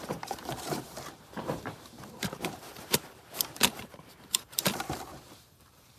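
Handling noise: rustling of a leather work glove and small irregular clicks as batteries are fiddled with in the hands.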